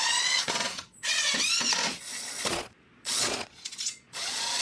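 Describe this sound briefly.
Yellow cordless driver driving screws through a steel mini-split mounting plate into a wooden panel, in about five short runs, the motor whine rising in pitch as each run spins up.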